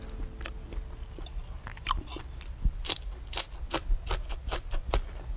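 A person eating crab close to the microphone: chewing and crunching, heard as a rapid string of short sharp clicks and crackles that starts about two seconds in.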